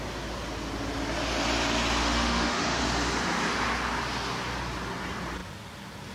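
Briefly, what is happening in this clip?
Road traffic.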